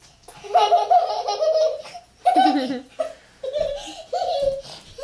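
A young child laughing hard in several bursts, as if being chased or tickled.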